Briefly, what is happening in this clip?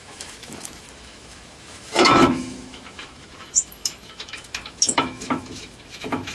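Metal clinks, knocks and scrapes as a new drilled rear brake disc is handled and fitted onto the wheel hub.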